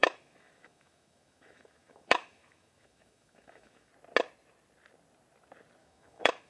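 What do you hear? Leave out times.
Fastpitch softball bat striking pitched balls.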